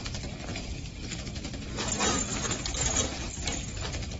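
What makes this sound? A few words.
cat toy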